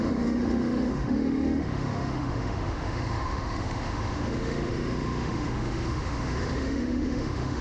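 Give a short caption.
KTM 350 XC-F four-stroke single-cylinder dirt bike engine running under load on a forest trail. The throttle opens and closes again and again: the engine note climbs and drops through several surges.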